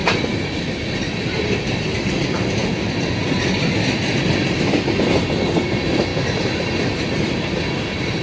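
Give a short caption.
A Norfolk Southern mixed freight train's cars rolling past close by: a steady rumble of steel wheels on rail with clickety-clack over rail joints.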